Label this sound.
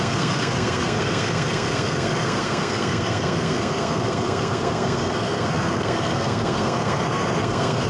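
rain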